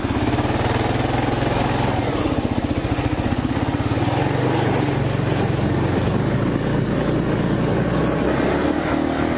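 Kawasaki KLR650's single-cylinder engine ticking over, then opening up just after the start and pulling steadily as the bike wades through a creek and climbs onto a dirt track, with a constant wash of water and wind noise under it.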